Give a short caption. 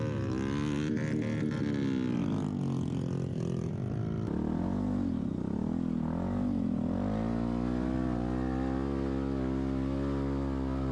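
Honda Grom mini motorcycle's single-cylinder engine revved up and down again and again.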